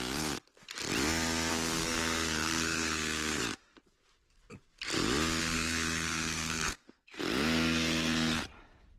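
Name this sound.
power tool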